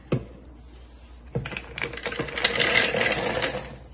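Mixed nuts (hazelnuts, pecans, walnuts, cashews) poured into a plastic food-processor bowl: a rattling patter of nuts hitting plastic, building up and dying away over about two seconds. A single click comes before it and a couple of sharp clicks near the end.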